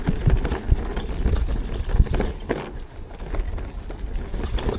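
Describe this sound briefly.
Mountain bike riding over a rocky trail: tyres, chain and frame rattling and knocking irregularly over rocks, with wind rumble on the action camera's microphone.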